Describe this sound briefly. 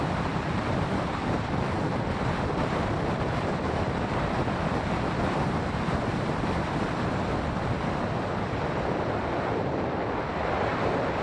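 Steady rush of airflow over the microphone of a camera mounted on a Phoenix 1600 model glider in flight: a loud, even noise with no tone in it.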